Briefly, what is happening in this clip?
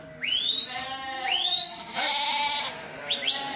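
A penned mob of sheep bleating, with many calls overlapping, some of them high and sharp.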